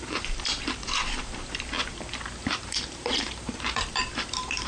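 Close-miked mouth sounds of a person chewing and biting food: irregular soft crunches and wet clicks.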